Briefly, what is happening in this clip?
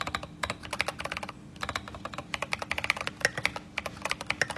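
Canoe mechanical keyboard with stock Holy Panda tactile switches and Signature Plastics SA-profile keycaps, typed on in quick continuous runs of keystrokes, broken by a few brief pauses.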